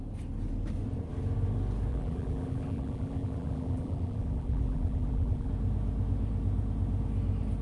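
Heavy truck's diesel engine running steadily, heard from inside the cab, while its air compressor builds brake air pressure toward the 120 psi governor cut-out. It gets a little louder about a second in.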